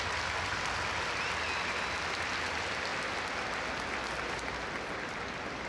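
Large audience applauding after a dance performance, the clapping slowly fading.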